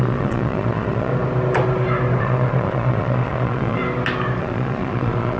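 Small metal and plastic clicks as a carburetor and its throttle cable are handled and fitted onto a backpack blower's engine, two sharp ones standing out, over a steady background hum.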